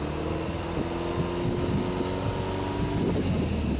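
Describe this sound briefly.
Turbocharged flat-four boxer engine of a 2005 Subaru Legacy Touring Wagon 2.0GT, heard at its twin exhaust tips with no load.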